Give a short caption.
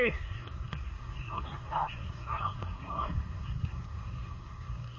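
A yellow plastic wiffle ball bat hitting a wiffle ball.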